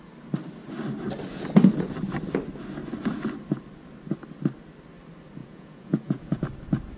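Handling noise of caps and a cardboard box: rustling and bumping, with a loud thump a little over one and a half seconds in, then scattered light taps and knocks as a foam-front trucker cap is turned in the hands.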